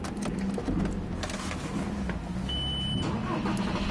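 Car ignition being switched on in an Audi A4's cabin: key and handling clicks over a low steady hum, with a single short high-pitched dashboard beep about three-quarters of the way through.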